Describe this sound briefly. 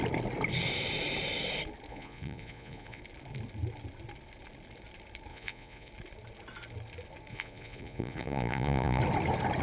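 A diver breathing underwater through breathing apparatus.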